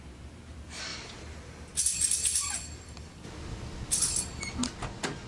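Two short bursts of metallic jingling, about two seconds apart, followed by two sharp clicks.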